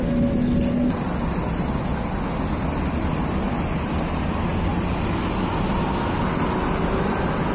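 Steady city street traffic noise, a continuous wash of passing cars. A faint engine hum in it stops abruptly about a second in.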